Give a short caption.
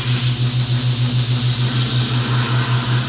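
A belt grinder runs with a steady, loud hum while a 1095 steel knife blank is pressed against the belt.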